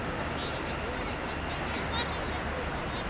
Guggenheim Museum front stairs.
people arguing, discussing dogs too ... and also people walking or running.
Recorded ZOOM H4N 25-01-2010 18:45
España, European Union, 26 January 2010, 23:48